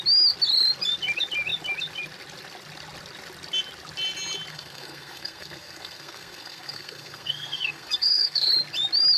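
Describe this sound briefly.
Water trickling steadily.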